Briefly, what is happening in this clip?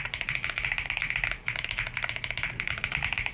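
Typing on a mechanical keyboard fitted with WS Yellow linear switches, in a switch sound test. Fast runs of keystrokes are broken by short pauses.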